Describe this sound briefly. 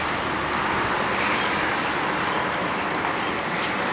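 Steady wind buffeting the microphone over open water, with waves washing.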